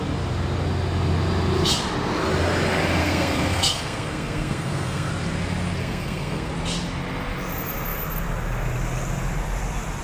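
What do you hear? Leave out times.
Heavy diesel trucks and other road traffic passing on a hill road: truck engines running under load, mixed with cars and motorcycles.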